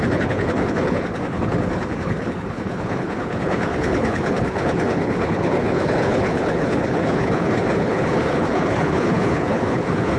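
Glider's takeoff roll under aerotow across a bumpy grass airstrip, heard from inside the cockpit: a continuous rumble and rapid rattle as the wheel runs over the rough ground and the airframe and canopy shake.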